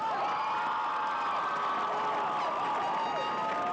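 Stadium crowd cheering, with many high voices whooping and yelling over the steady noise of the crowd.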